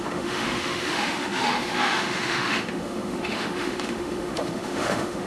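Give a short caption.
Soft rubbing and scraping noises in swells over a steady low hum.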